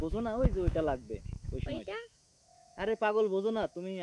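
Speech: two people talking in conversation, with a short pause a little past the middle and a low rumble under the voices during the first half.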